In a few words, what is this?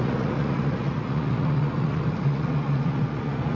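vehicle engine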